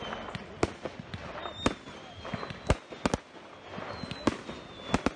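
Fireworks going off: about a dozen sharp bangs at irregular spacing from rockets and bursting shells, with thin whistles and crackling in between.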